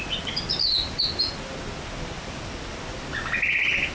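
Pet canary singing softly: a run of short rising chirps over the first second and a half, then a quick buzzing trill about three and a half seconds in.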